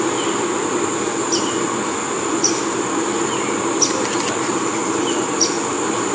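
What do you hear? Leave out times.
Steady high-pitched drone of insects in the tree canopy, over a low steady hum.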